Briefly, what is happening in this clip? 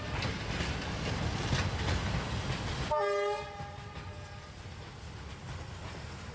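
Locomotive-hauled track-laying work train rumbling steadily along the rails.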